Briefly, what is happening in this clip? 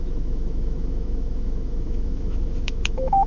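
Yaesu FTM-100DR radio control head giving key beeps as its buttons are pressed to enter a callsign.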